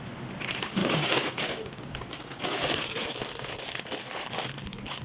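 Dry sotanghon (mung bean glass noodles) being pulled apart by hand, the brittle strands crackling and crinkling in uneven bursts that start about half a second in.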